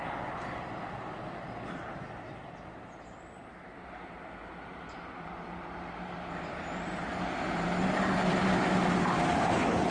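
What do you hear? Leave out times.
Passenger trains passing through a station at speed.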